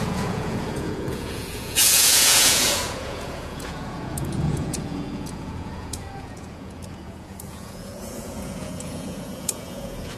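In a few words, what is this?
compressed air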